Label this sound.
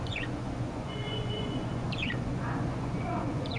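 budgerigar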